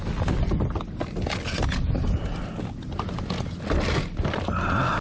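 Irregular knocks and thumps on a plastic fishing kayak over low wind and water rumble, the loudest about three and a half seconds in; the sound cuts off abruptly near the end.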